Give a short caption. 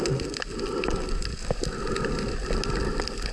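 Water heard through a submerged camera at the surface: a muffled wash with scattered sharp clicks.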